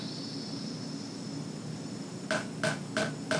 Pensione Popolo, Montreal, QC, Canada - Late night tap drip at Pensione Popolo
Just a tap dripping into the kitchen sink in Pensione Popolo's large suite.
1 January 2012, 23:30